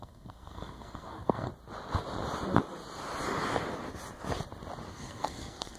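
Handling noise from a phone being moved about while it records: rustling and crackling with a few sharp clicks and knocks, and a longer swell of rustling in the middle.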